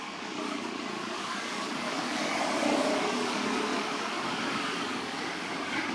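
A motor vehicle passing by, its steady noise swelling to its loudest about three seconds in and then fading.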